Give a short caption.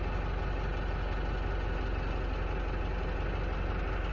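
Minibus engine idling steadily, heard from inside the passenger cabin.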